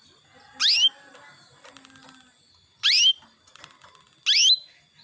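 Female canary giving three short, rising calls, each sweeping upward in pitch, spaced a second or two apart: the contact call a hen canary uses to call a male.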